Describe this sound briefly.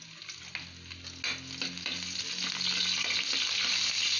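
Chopped garlic sizzling in hot oil in a wok.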